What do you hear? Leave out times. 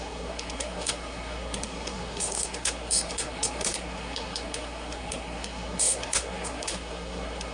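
Socket ratchet clicking in short runs and metal tool taps as bolts at a dirt bike's wheel hub are snugged down. A steady low hum runs underneath.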